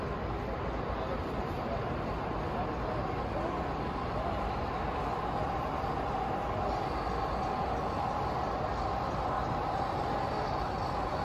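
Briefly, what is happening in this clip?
Model train running along the layout track.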